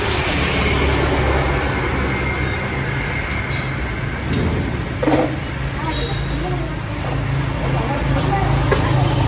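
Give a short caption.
Road traffic passing on a town street.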